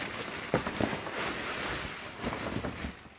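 Continuous rustling and crackling of clothing being handled and pulled on, with a couple of soft knocks about half a second in.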